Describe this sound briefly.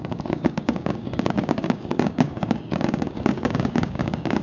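Wide starmine fireworks barrage: shells launching and bursting in a dense, unbroken string of bangs and crackles.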